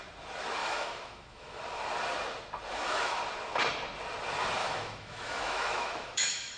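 Smith machine bar carriage sliding on its guide rods and floor rails in even strokes, about one a second, with a sharp knock about three and a half seconds in and two metal clanks near the end.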